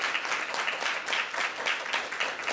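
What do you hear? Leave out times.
Audience applauding.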